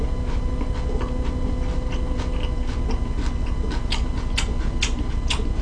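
Close-miked eating sounds: soft, irregular clicks of chewing, then sharper clicks about four seconds in as a fork and knife cut food on a plastic breakfast tray, over a steady low hum.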